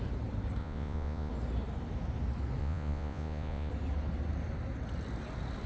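Steady low rumble of road traffic, heard as outdoor background noise.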